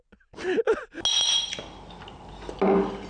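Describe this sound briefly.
Close chewing noises.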